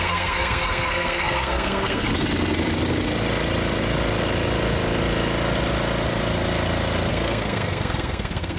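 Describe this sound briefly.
Troy-Bilt riding mower's 420cc Powermore OHV single-cylinder engine running after a carburetor cleaning that cured its no-start.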